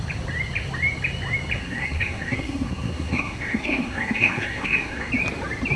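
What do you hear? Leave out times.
White-breasted waterhen call played from a lure speaker.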